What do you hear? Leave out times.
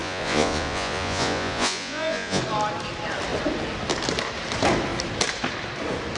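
Inline hockey in play: sticks and the puck clack and knock again and again, with players and spectators shouting over it.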